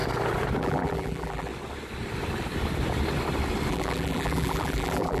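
Wind buffeting the microphone over the steady low rumble of a moving vehicle, with two louder gusts, one about a second in and one near the end.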